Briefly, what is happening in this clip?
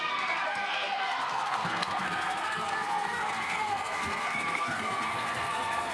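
Spectators at a youth football game yelling and cheering as a ball carrier breaks a long run, with many voices shouting over each other throughout.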